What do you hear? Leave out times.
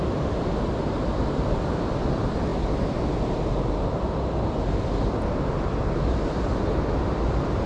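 Steady rush of river water pouring over a weir, a constant even roar with no breaks.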